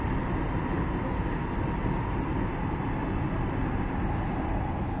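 Electric commuter train running, heard from inside the passenger carriage: a steady low rumble of wheels on rails and running noise.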